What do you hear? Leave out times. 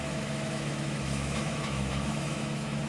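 Gehl SL 5640 skid steer loader on its VTS tracks, its engine running steadily under load as it works across a dirt pile, with a few short knocks.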